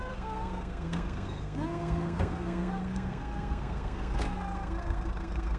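Radio-controlled hydraulic construction machine at work: a steady low hum under a motor whine that holds a pitch, then jumps or slides to another as the load changes, with a sharp rise about two seconds in. A few sharp clicks come through, at about one, two and a half and four and a half seconds in.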